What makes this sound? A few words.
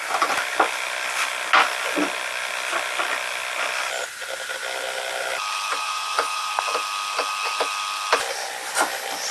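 power drill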